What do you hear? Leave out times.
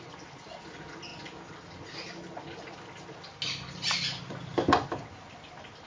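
A knife cutting sausage against a wooden cutting board.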